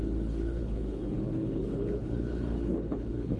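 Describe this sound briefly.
Superbike engines running at a slow crawl, including a Kawasaki Z900 fitted with a full Arrow exhaust system, the note rising and falling a little with the throttle.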